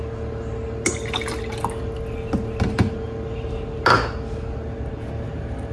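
Lemon juice poured from a small bowl into a tumbler of coffee, trickling and dripping in small splashes, then one sharp knock about three and a half seconds in as the bowl is set down on the counter. A faint steady hum runs underneath.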